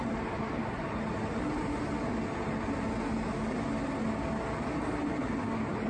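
Steady mechanical rumble of an underground railway station, with a few faint held hums over it. No train moves on the empty tunnel track.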